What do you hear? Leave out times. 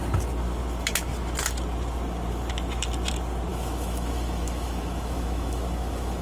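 Refrigerator's hermetic compressor running with a steady low hum.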